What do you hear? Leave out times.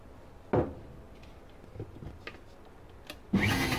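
Sujata mixer grinder's motor whirring in short pulses, blending oil into egg to re-emulsify a split mayonnaise.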